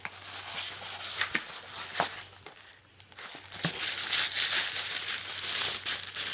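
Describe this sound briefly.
Tissue paper wrapping crinkling and rustling as it is pulled open by hand.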